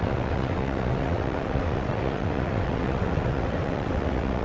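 Steady city ambience: a continuous, even rush of street traffic blended with flowing river water, with no single sound standing out.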